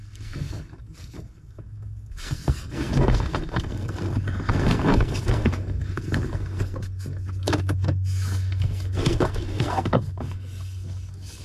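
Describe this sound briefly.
Irregular knocks, clunks and rustling as a power seat is unbolted and lifted out of a car's interior, with a low steady hum underneath.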